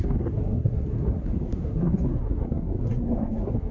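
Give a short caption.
Wind buffeting the microphone: a loud, continuous low rumble that flutters with the gusts.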